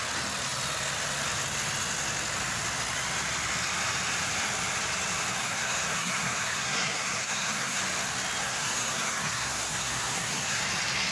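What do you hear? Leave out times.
Diesel engines of a Fiat 480 and a Fiat 640 tractor running steadily under load as they pull a loaded sugarcane trolley together.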